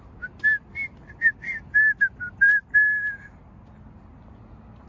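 A person whistling about a dozen quick notes that step up and down in pitch, ending on one longer held note, stopping about two thirds of the way through.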